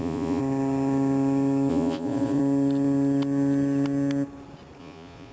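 Ship's horn of the tanker Stella Polaris sounding one long, steady blast that cuts off about four seconds in.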